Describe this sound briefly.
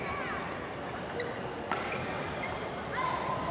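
Badminton rallies: rackets striking the shuttlecock in sharp, irregular cracks and court shoes squeaking on the floor, over the chatter of a busy sports hall.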